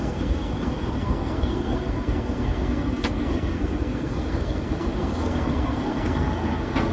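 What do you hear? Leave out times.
Scania R truck's diesel engine idling: a steady low rumble, with a few faint clicks over it.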